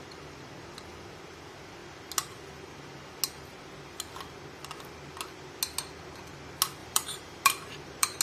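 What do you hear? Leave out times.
A spoon clinking and tapping against a glass bowl and a ceramic bowl as grated mozzarella is scraped out.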